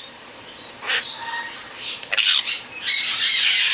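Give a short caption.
Young hand-fed blue-crowned conure giving harsh, short squawks over and over, in protest at being held and having its chest feathers plucked.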